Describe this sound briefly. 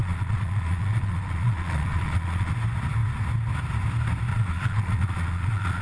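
Steady engine and road noise of a vehicle driving at speed on a paved road.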